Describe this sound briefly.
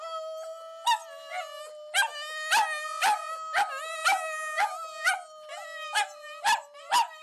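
Border Terriers howling in long, drawn-out notes, with frequent short barks cutting in. The howling breaks off briefly a few times and starts again.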